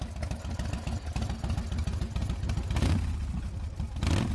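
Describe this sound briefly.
2006 Big Dog Ridgeback chopper's carbureted 117 cubic inch S&S V-twin running through a Supertrapp exhaust: it idles.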